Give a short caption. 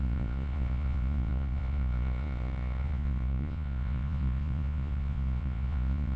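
Harley-Davidson Electra Glide's V-twin engine running steadily, the motorcycle riding through city traffic, heard as a loud low rumble.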